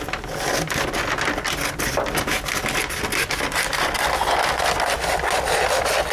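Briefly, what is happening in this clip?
Butcher paper being cut to size: a long run of quick, scratchy cutting and rustling strokes through the stiff paper.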